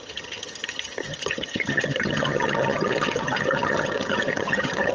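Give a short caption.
A scuba diver breathing underwater: a short high hiss from the regulator on each inhale.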